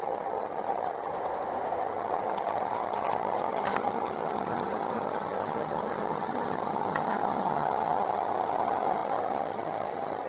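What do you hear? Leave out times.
Battery-powered LGB G-scale model trains running on garden track.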